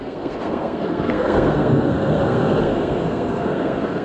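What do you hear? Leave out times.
Sea surf washing and surging against a rocky cliff, with wind buffeting the microphone.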